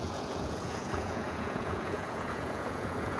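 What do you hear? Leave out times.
Thick jet of water from a 15 HP submersible pump's outlet pipe pouring into a concrete tank, a steady rushing splash.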